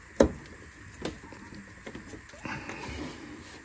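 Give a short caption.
Scattered clicks and knocks of a hand fumbling at a headlight wiring-harness connector deep in a car's engine bay, trying to press its release tab.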